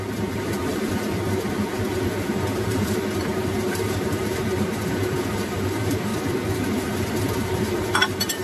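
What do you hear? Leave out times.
Pot of soup boiling on a stovetop.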